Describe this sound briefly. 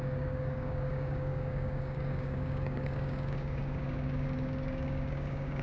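Inside a MAZ-103 city bus under way: steady engine and drivetrain running with tyre and road noise, and a whine that slowly rises in pitch as the bus gathers speed.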